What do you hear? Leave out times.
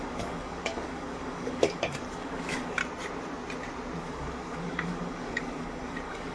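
Scattered sharp clicks and taps of kitchen handling as turmeric powder is sprinkled over raw fish steaks in a plastic tub and rubbed in by hand.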